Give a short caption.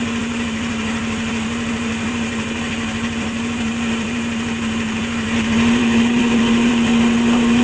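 Large vertical log band saw running and sawing through a log.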